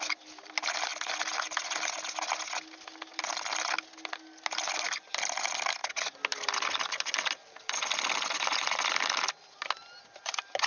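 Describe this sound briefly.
Hand plane shaving a laminated cedar canoe paddle blade: a run of long scraping cutting strokes with short pauses between them.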